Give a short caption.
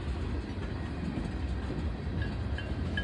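CSX mixed freight train rolling past.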